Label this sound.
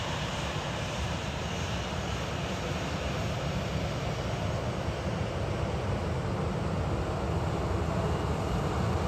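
jet engine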